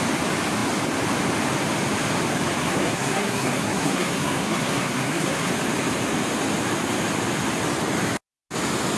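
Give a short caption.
Muddy water rushing in a torrent through a breach in a tank's earthen embankment, a loud steady roar of falling water.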